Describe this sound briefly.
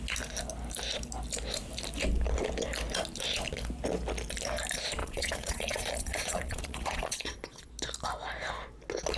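A young girl talking close to the microphones while eating, with wet chewing and mouth sounds from spicy tteokbokki.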